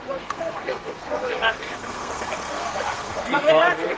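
Street ambience: background voices of people talking, with a car engine running nearby, and a louder man's voice close by near the end.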